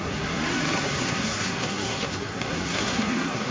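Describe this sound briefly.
A steady low motor or traffic hum runs throughout, with faint scrapes and clicks as bait is worked by hand and plastic spoon in a plastic basin.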